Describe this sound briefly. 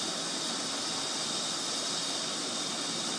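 Medical helicopter's turbine engines running on the pad with rotors turning: a steady high turbine whine over a broad rushing noise.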